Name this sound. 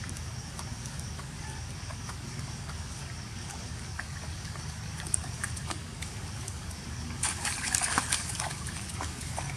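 monkey splashing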